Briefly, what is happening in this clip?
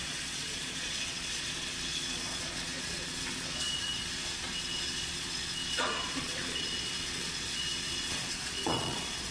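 Production-line machinery and a bottle conveyor running with a steady whir and hiss.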